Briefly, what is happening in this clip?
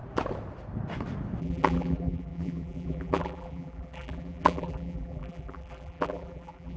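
Tennis balls struck by rackets in a baseline rally.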